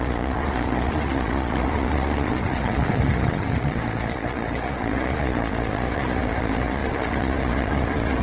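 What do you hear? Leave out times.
Truck engine running steadily at idle, powering the hydraulics of a Bonfiglioli truck-mounted knuckle-boom crane while the boom folds upright.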